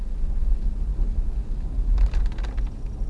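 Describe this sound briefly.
Car driving over a rough, rutted dirt track, heard from inside the cabin: a steady low road and engine rumble with many irregular clicks and rattles as it jolts over the surface.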